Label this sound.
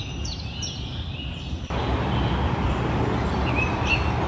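birds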